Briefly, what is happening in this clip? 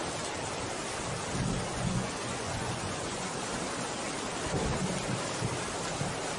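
Rain falling steadily, with thunder rumbling low several times.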